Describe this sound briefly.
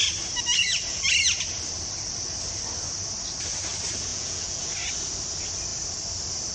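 Insects shrilling steadily in a high, even drone.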